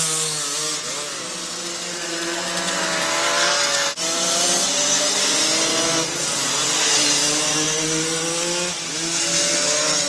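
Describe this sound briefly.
Small mini motorcycle engines running, holding steady at idle and revving up and down.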